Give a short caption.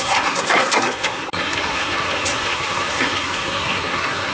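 Pickup truck engine idling steadily.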